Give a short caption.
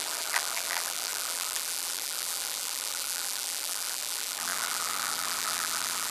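CNC machine running while it machines rotary table alignment pins.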